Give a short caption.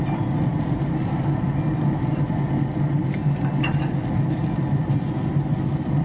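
Running Traeger pellet grill: a steady low mechanical drone, like its fan, with a few light clicks of metal tongs on the grate.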